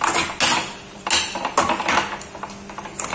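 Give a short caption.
Flat metal spatula stirring a thick vegetable-and-coconut mixture (avial) in a metal kadai, scraping against the pan with an irregular clatter and a few sharp knocks.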